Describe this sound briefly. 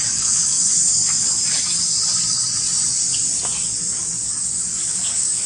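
Steady high-pitched chorus of insects buzzing without a break, with a few short faint ticks.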